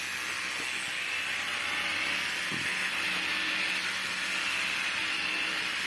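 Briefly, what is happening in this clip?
Electric hair clipper running with a steady buzz as it shears through a Tibetan mastiff's long, thick coat.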